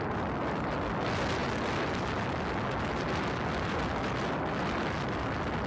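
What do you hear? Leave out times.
Wind buffeting the microphone: a steady low rumble with a hiss over it, unbroken throughout.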